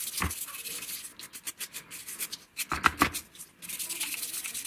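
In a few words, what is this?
toothbrush scrubbing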